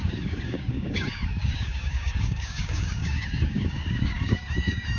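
A flock of birds calling, many short calls overlapping one another, with wind rumbling on the microphone underneath.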